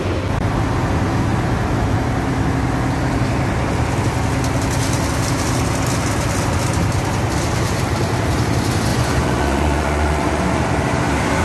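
Construction machinery used to pour a concrete floor, a concrete mixer and a crane, running steadily with a low engine hum. Midway, a harsher high hiss and rattle joins for a few seconds.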